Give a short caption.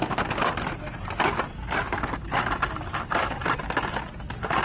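Hot Wheels blister-pack cards on store pegs clacking and crinkling as a hand flips through them: irregular plastic and cardboard clicks and rustles, a few louder knocks among them, over a low steady hum.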